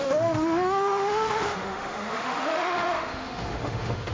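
Rally car engine at high revs as the car passes close by on a dirt stage. The pitch dips briefly, then climbs steadily as it accelerates away. From about halfway the engine note is lower and weaker, with rough tyre and gravel noise from the loose surface.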